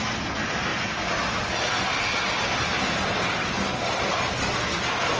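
Covered hopper cars of a freight train rolling past, their steel wheels running on the rails in a steady, continuous noise.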